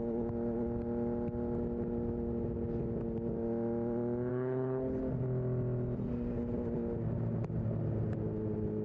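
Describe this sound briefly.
Yamaha MT-09 three-cylinder engine through a Yoshimura R55 slip-on exhaust, revs rising and falling with throttle and gear changes while riding.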